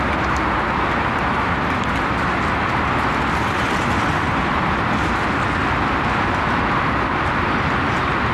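A steady rushing background noise with no calls, broken only by a few faint ticks.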